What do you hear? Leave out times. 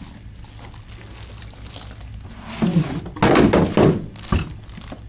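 A plastic-wrapped robot vacuum being handled out of its cardboard box and onto a desk: plastic crinkling.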